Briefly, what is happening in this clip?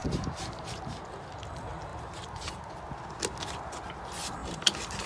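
A corgi gnawing on a bone-shaped chew.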